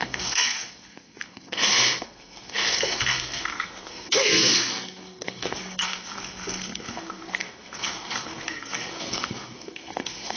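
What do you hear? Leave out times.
A dog eating macaroni from a dish, with irregular bursts of clinking and scraping against the dish.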